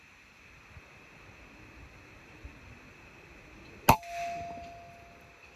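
An air rifle shot about four seconds in: one sharp crack, then a thin metallic ring held on one pitch for about a second and a half, with a fading rush of noise under it.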